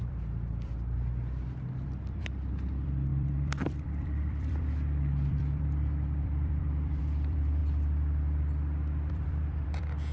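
A steady low engine drone from an unseen motor vehicle running nearby, with a few sharp clicks and scrapes as a digging tool and then long-handled loppers work at a tree root in the soil.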